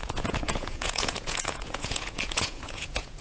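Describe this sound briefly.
Resealable plastic bag of resin diamond-painting drills crinkling, with small irregular clicks and rustles from the drills being handled.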